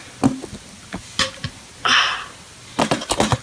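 Handling noise from a phone camera being moved and set up: a few scattered clicks and knocks, the loudest cluster of them near the end, with a short hiss about halfway through.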